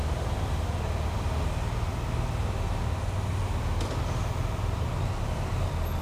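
Motorcycle engine running at low revs, a steady low drone, heard on the enclosed steel vehicle deck of a ferry.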